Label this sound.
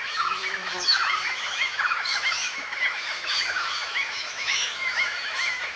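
birds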